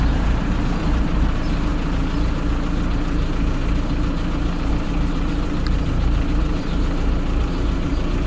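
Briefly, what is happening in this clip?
A car engine idling steadily with a low, even pulse.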